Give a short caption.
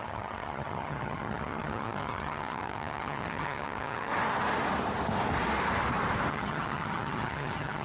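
A car driving past.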